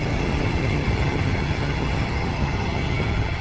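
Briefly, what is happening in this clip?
Double-deck electric regional train pulling away and moving off into the distance: a steady rumble of wheels on the track, with a faint electric hum above it.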